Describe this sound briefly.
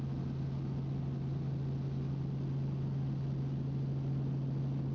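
Robinson R44 helicopter in flight, heard from inside the cabin: the steady drone of its six-cylinder piston engine and rotors, with one strong, unchanging low hum under a wash of higher noise.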